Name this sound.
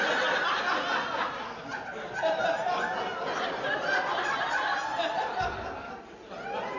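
audience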